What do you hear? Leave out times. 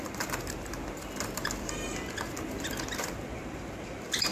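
Budgerigars moving about a wire cage: scattered light clicks and taps.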